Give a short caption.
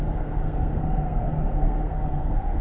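Seibu 2000-series electric train running between stations, heard from on board: a steady rumble of wheels on rail with a constant low motor hum.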